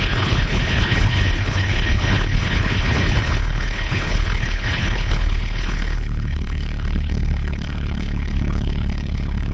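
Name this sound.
turboprop aircraft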